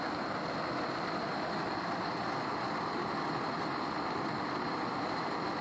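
Bernz-O-Matic JT539T swirl-flame propane torch burning steadily into a small melting furnace, a loud, even rushing hiss with no pauses or changes.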